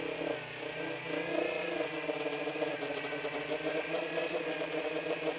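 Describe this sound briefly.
Brushless motors and propellers of a 10-inch freestyle FPV quadcopter whining in flight, heard through the onboard camera's microphone. The several tones of the whine waver up and down with the throttle.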